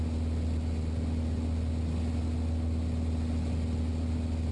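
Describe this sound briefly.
Piper Warrior's four-cylinder engine and propeller droning steadily in flight, heard inside the cockpit.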